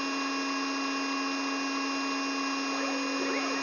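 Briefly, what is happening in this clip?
Unimat mini CNC lathe running.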